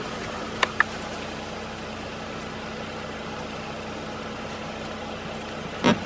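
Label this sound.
animal call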